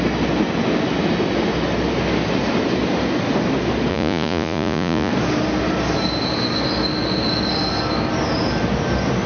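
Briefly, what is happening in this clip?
Passenger train rolling past at close range: a steady rumble and clatter of coach wheels on the rails.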